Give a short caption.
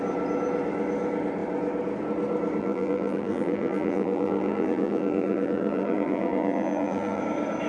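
Model train running on an exhibition layout: a steady mechanical hum with a few held tones over a fine rattling noise.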